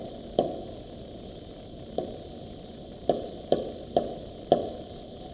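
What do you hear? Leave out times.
Stylus tapping on an interactive touch-screen board during handwriting: about ten short, sharp taps at irregular intervals over a faint steady hiss.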